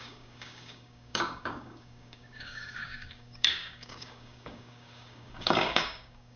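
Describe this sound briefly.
Small metal tools scraping and clinking on a metal shifter part held in a bench vise.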